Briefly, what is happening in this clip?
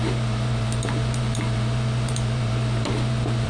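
Scattered clicks of a computer mouse, a dozen or so.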